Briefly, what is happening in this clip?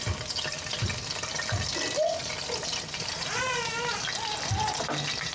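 Batter-coated bread deep-frying in hot oil in a cast iron skillet.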